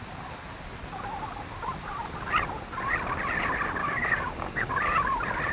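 Steady noise of wind and surf under a stormy sea, joined about two seconds in by a loud run of chattering, squawking animal calls that carries on to the end.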